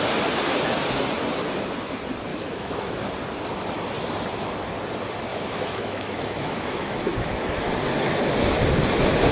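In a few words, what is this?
ocean waves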